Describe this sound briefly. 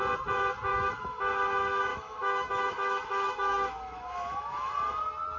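Fire truck siren wailing.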